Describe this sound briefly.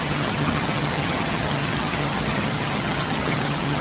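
Highland river flowing, a steady, unbroken rush of running water.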